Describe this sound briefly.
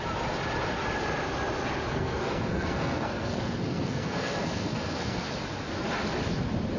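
Twin-engine Airbus A330 airliner on final approach.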